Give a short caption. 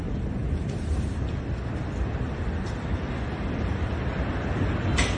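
Steady low rumbling noise with no sharp blast, broken by a few faint short clicks spread through.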